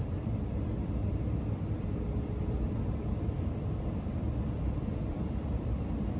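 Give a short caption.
Steady low rumble of an airliner's engines and rushing air, heard inside the passenger cabin.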